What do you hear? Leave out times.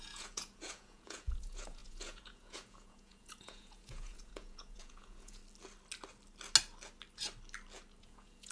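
Close-up chewing and crunching of stir-fried chicken gizzards with rice, with irregular sharp clicks and scrapes of a fork and spoon against the plate.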